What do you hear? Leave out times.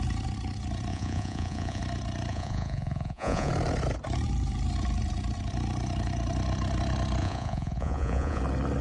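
Tiger roaring again and again: a long series of loud, deep roars with sudden jumps in loudness between them.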